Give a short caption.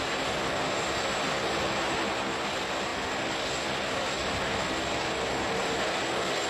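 Mil Mi-17V-5 transport helicopter taking off and climbing away, its turbines and rotor running steadily at take-off power.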